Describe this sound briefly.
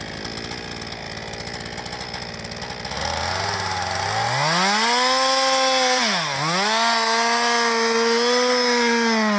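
Chainsaw running at the base of a tree.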